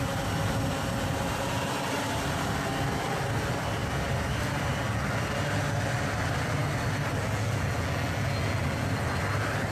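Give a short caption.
Electric multirotor drone's motors and propellers droning steadily as it hovers and manoeuvres low over the ground, the pitch of the motor tones shifting as the throttle is worked. It is a test flight of revised MultiWii flight-controller PID settings.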